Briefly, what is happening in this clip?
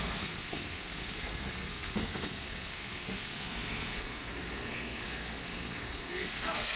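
A cicada buzzes loudly and high-pitched, with a fast pulsing texture.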